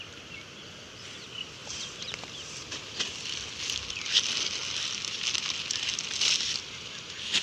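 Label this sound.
plastic bag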